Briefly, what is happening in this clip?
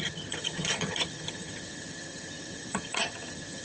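Small hard clicks and clinks of tiny shijimi clam shells and a small utensil against a miniature stainless-steel sink as the clams are handled and washed. The clicks are scattered and irregular.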